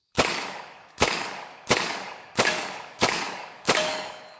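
Unsuppressed RPB MAC-10 submachine gun fired in semi-auto: six single shots a little under a second apart, each loud crack trailing off in an echo.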